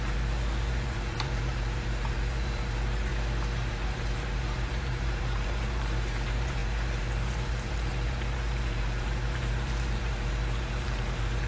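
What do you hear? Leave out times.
Steady droning hum of a motor-driven kitchen fan.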